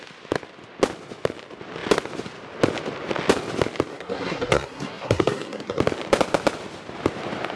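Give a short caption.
A Dominator 'On Target' 200-gram consumer fireworks repeater cake firing its shots, a long string of sharp bangs from the tubes and the bursting multi-colored strobing peonies, with a hissing crackle between them.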